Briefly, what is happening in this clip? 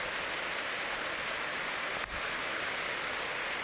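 Steady rushing of falling water and spray from a waterfall in a pothole shaft, with a few dull low thumps.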